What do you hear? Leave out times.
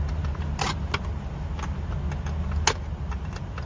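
Scattered sharp plastic clicks and small clinks of hands working wiring harness connectors and clips loose inside a truck cab, over a steady low hum.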